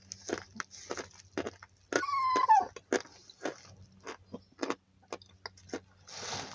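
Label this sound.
chewing, dog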